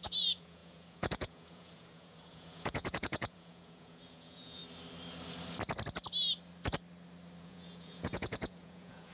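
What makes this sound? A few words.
chickadee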